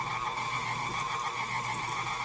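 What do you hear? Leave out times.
KitchenAid Ultra Power stand mixer running with a steady motor whine, its flat beater churning stiff, dry dough in a steel bowl.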